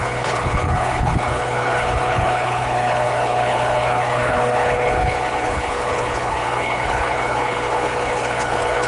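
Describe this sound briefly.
Steady droning hum of honeybees flying around an opened nuc box, disturbed while their frames are lifted out.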